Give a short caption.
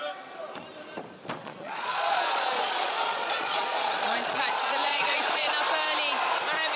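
Arena crowd at a kickboxing fight: a low murmur of voices.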